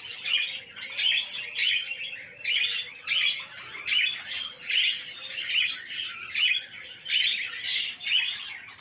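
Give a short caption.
A flock of budgerigars chirping and chattering.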